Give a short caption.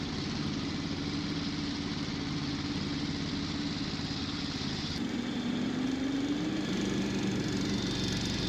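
Snow Dog tracked motor-sled's small engine running steadily while towing a loaded sled over snow.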